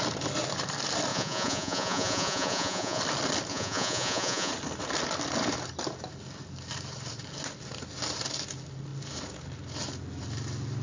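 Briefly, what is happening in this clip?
Plastic packing wrap and newspaper crinkling and crackling as a package is unwrapped by hand.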